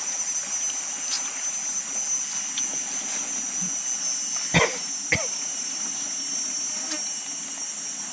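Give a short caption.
Steady high-pitched chorus of insects.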